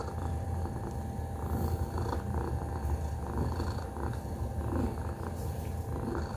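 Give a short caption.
Tabby cat purring steadily while being stroked, a continuous low rumble.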